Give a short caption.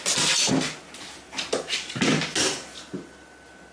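Cats scrambling and pouncing on a hard floor while chasing a small toy ball.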